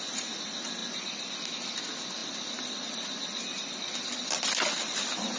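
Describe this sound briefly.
A blade chopping the branches of an uprooted shrub.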